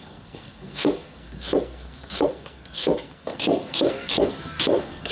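Chinese cleaver slicing a chayote on a thick wooden chopping block: about ten separate chops, spaced unevenly, quickening in the second half as each blade stroke knocks on the block.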